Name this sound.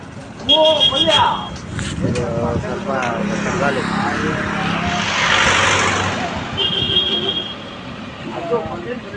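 traffic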